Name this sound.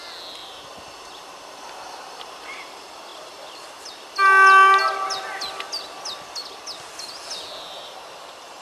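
train horn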